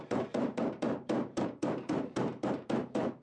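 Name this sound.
vent pipe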